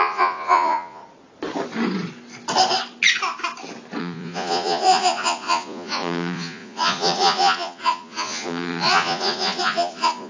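Babies laughing hard in repeated bursts of belly laughter, with an adult laughing along in lower, falling swoops.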